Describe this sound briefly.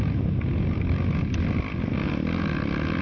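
Off-road racing engine running hard at race pace, its revs rising and falling as the rider accelerates and backs off around the dirt track, heard up close from an onboard camera.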